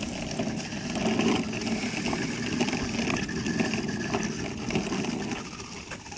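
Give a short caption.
Briggs & Stratton 550EX 140cc push mower engine running as the mower is pushed along, its wheels moving from the grass onto the concrete sidewalk.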